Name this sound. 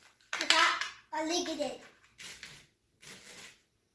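child voice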